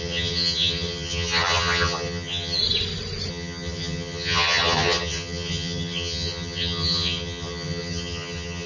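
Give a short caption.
Outdoor ambience of small birds chirping in many short calls over a steady high insect drone, broken by a handful of brief splashy noises.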